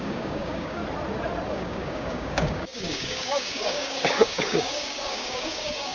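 Voices and general outdoor noise around fire engines. About halfway in, a sudden change to a fire hose spraying water onto a burnt roof, a steady hiss with voices over it.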